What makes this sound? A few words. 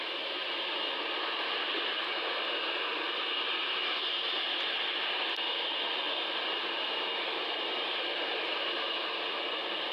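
jet engine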